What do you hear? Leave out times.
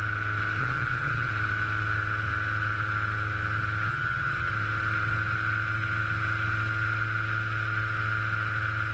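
Paramotor's engine and propeller running steadily at constant throttle: an even engine tone with a strong high whine.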